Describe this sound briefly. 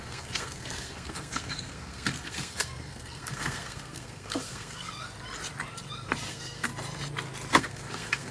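Spoons clicking and scraping against plates at irregular moments during hurried eating.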